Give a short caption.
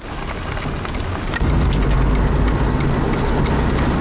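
Car cabin noise from a car driving a country road.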